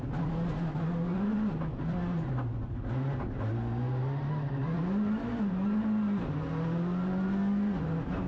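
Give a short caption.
Škoda Fabia Rally 2 Evo's turbocharged 1.6-litre four-cylinder engine at full stage pace, heard from inside the cockpit. Its pitch climbs and drops over and over as the driver shifts up and down through the sequential gearbox for the corners.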